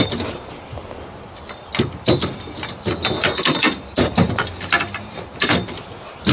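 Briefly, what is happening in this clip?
Metal tube frame of a Kelsyus folding hammock stand clanking and clicking as it is unfolded and its legs knock on a wooden deck, about a dozen sharp knocks at irregular intervals.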